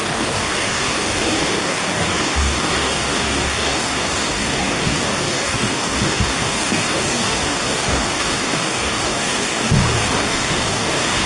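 Steady rushing noise of a partly frozen waterfall, water pouring down through ice formations and splashing at the base. A single dull thump is heard about nine and a half seconds in.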